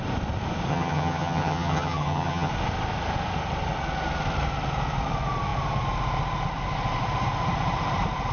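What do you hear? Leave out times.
Motorcycle riding at road speed, with heavy wind rumble on the microphone over the engine's note.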